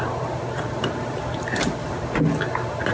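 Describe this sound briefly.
An e-cigarette being handled.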